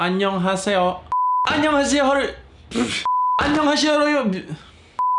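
A man's voice cut three times by a short, steady 1 kHz censor bleep, each about a third of a second long, at about one and a half, three, and five seconds in; during each bleep all other sound drops out.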